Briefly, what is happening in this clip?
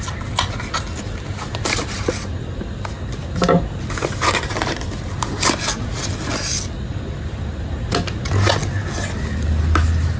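Paper leaflets, cards and box packaging being handled: scattered rustles, flicks and light taps.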